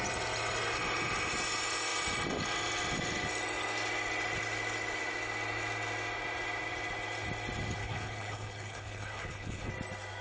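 Radio-controlled Tamiya Scania R470 truck pulling a low-loader away, a steady mechanical hum with a higher whine that fades over the first few seconds as it drives off. A couple of thumps come about two and a half and three seconds in.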